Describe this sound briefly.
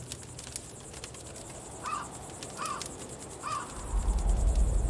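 Log campfire crackling.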